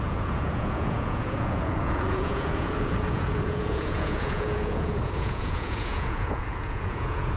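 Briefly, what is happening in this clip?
Wind rushing over the microphone as a Kaabo Wolf King GT electric scooter rides along, with the thin whine of its hub motors rising and falling with speed.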